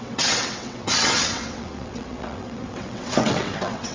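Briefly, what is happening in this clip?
Workshop knocks and scrapes from canvas stretching on a wooden frame.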